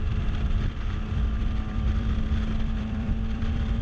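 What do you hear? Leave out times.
Can-Am Spyder F3-S three-wheeled motorcycle's inline three-cylinder engine running at a steady cruise under heavy wind rush on the microphone.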